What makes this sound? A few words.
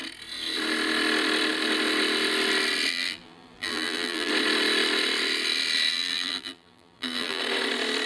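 wood lathe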